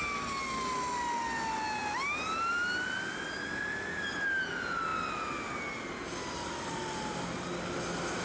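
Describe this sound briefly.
Dennis Sabre fire engine's siren on wail.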